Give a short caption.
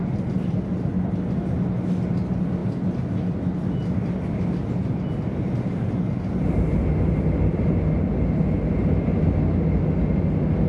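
Running noise of a 500 series Shinkansen at speed, heard inside the carriage.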